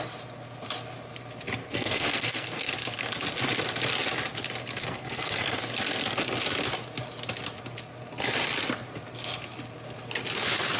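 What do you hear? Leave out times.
Kitchen handling noises: spinach leaves rustling and being dropped from a plastic bag into a pot, with irregular clicks and knocks of things being handled.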